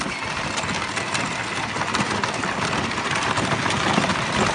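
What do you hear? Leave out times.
Battery-powered ride-on toy quad driving over dirt: the steady whine of its electric drive motor and gearbox, with a crackle of plastic wheels rolling over dirt and small stones.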